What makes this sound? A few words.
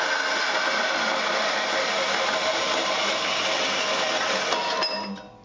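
band saw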